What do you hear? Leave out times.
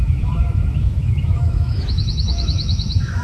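Early-morning lakeside birdsong.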